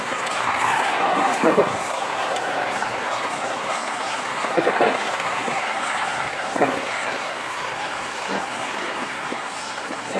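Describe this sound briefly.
Steady din of farm machinery working in a field, heard from a distance, with a few short knocks or clatters now and then.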